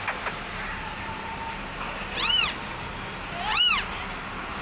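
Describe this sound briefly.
Newborn kittens mewing.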